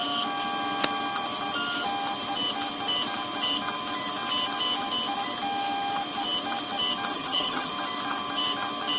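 Creality CR-6 SE 3D printer's stepper motors whining in short, stepped tones that switch on and off and change pitch as the print head moves from point to point during automatic bed leveling.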